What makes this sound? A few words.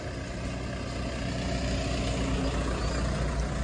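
vehicle engine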